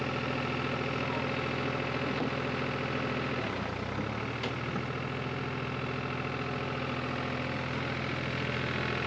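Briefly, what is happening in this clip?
Utility tractor's diesel engine running steadily under load as it drives out of mud while being winched.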